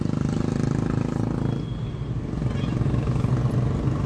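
Car engine and road noise heard from inside the cabin while driving at speed, a steady hum that eases briefly about two seconds in and then picks up again.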